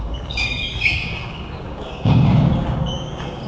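Table tennis rally sounds in a large sports hall: short high squeaks of shoes on the hall floor, a few sharp ball ticks, and one heavy thud about two seconds in.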